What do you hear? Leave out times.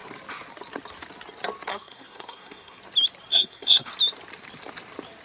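Ducklings paddling and dabbling in a shallow stainless steel bowl of water, with a continual patter of small splashes and taps.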